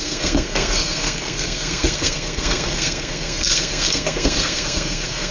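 Hands kneading and squeezing corn masa dough in a clay bowl: faint, irregular soft pats and squishes, the sharpest one about a third of half a second in.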